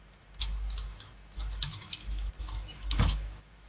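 Keystrokes on a computer keyboard: several short runs of key clicks over about three seconds, the loudest a heavier clack a little past three seconds in.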